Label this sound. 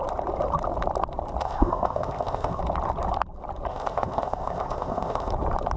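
water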